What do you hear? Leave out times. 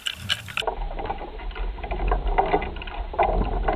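Underwater audio from a camera towed behind a trolling boat: faint scattered ticks and clicks.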